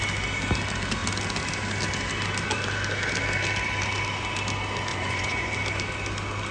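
N-scale model train running on its track: the MiniTrix BR 101 electric locomotive and its coaches rolling along, giving a steady low hum with scattered light clicks of the wheels on the rails.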